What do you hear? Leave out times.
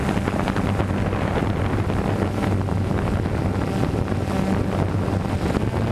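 DJI Phantom 2 quadcopter's motors and propellers buzzing in flight, heard from the camera slung beneath it: a steady hum whose pitch wavers as the motors change speed. Wind rushes over the microphone.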